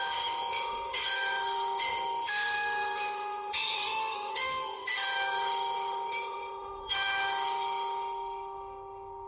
Pl. Léon Blum, Desvres, France - Carillon de Desvres
Desvres (Pas-de-Calais)
Carillon sur la place du Bourg.
Ritournelles automatisées programmées depuis la mairie.